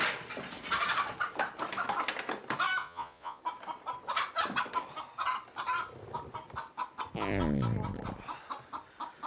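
Chickens clucking and squawking in a rapid flurry of short calls. About seven and a half seconds in, a loud sound sweeps steeply down in pitch.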